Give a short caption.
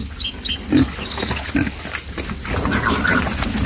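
A group of pigs grunting and squealing as they crowd a trough to feed on old milk, which they go nuts over.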